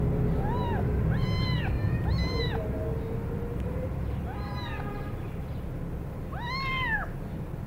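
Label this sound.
kitten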